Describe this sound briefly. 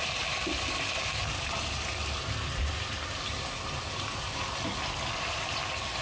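Cubes of potato and pointed gourd frying in hot oil in a pressure cooker: a steady sizzle as they are stirred with a spatula, with a few sharp clicks of the spatula against the pot.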